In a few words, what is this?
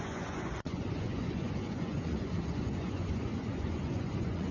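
waterfall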